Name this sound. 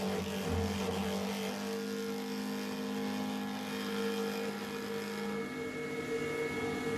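milling machine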